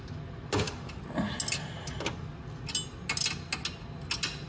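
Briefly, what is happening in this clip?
A hand wrench clicking and clinking on a motorcycle exhaust bolt as it is tightened.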